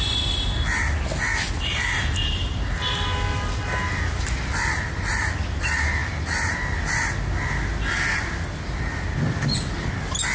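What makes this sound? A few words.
crow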